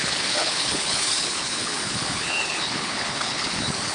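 The electric motor and propeller of a small RC plane whining high overhead, the pitch rising and sliding as it flies past and away, over a steady background hiss.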